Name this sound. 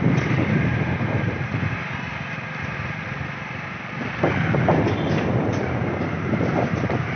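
traffic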